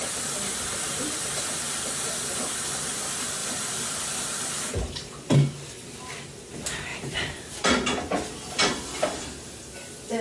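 Kitchen tap running into a sink, shut off abruptly about four and a half seconds in, then several knocks and clatters of kitchenware, the loudest about seven and a half seconds in.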